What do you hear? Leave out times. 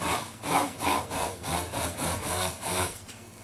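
Hand-held immersion blender puréeing asparagus, spinach leaves and cream in a tall plastic beaker.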